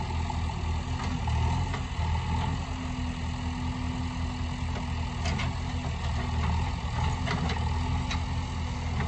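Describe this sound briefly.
2018 JCB 3DX backhoe loader's diesel engine running steadily.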